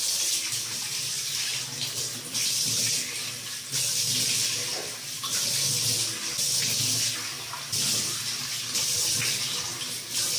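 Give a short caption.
Water running from a sink tap, with hands splashing and rinsing a dried face pack off the face.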